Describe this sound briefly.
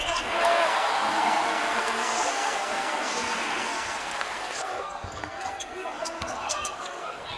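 Basketball arena game sound: a steady crowd din with voices, changing abruptly several times as the clips cut between plays.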